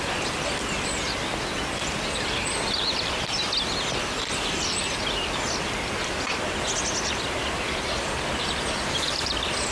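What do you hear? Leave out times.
Small birds chirping in short, scattered calls over a steady outdoor background hiss.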